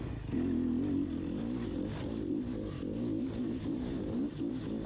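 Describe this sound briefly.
Enduro motorcycle engine under load, its pitch rising and falling continuously with throttle and gear changes as the bike is ridden along a trail.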